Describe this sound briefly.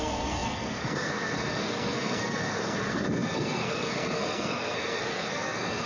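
Handheld cylinder gas torch burning with a steady hiss and a faint held tone, its flame played on the generator tube of a vintage Coleman 425E camp stove to preheat it for running on diesel.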